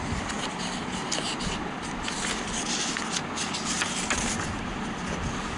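Paper pages of a booklet being turned by hand: rustling with a few sharp crackles between about one and four seconds in, over a steady hiss.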